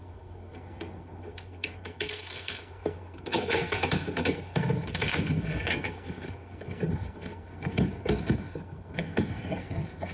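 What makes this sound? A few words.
screwdriver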